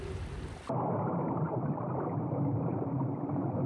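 Muffled underwater ambience: a steady, low, noisy wash with the highs cut off, starting abruptly about a second in. Before it, a brief airy hiss.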